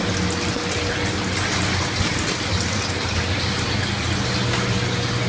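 Water trickling and splashing as it falls from the floating-raft grow beds' overflows into the sump tub below, over a steady low hum. A small click about half a second in.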